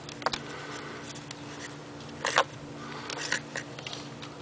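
Small clicks and scrapes of wire spade connectors being pulled off the pressure switch terminals in a pump's control box, a few scattered sounds with the loudest about halfway through, over a steady low hum.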